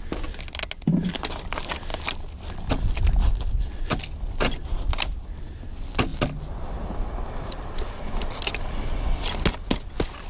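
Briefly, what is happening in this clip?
Ice auger driven by a Milwaukee cordless drill boring into lake ice.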